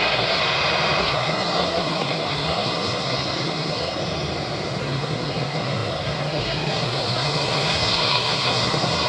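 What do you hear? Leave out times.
Airbus A321-231's IAE V2500 turbofan engines at taxi thrust.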